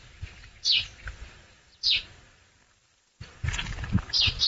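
A bird giving short, falling chirps, single ones about a second apart and then a quick pair near the end. The sound drops out completely for about a second past the middle, and faint low rustling comes in near the end.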